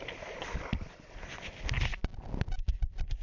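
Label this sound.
handling noise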